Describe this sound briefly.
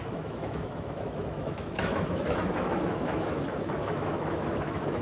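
Steady rumble of a moving vehicle heard from inside.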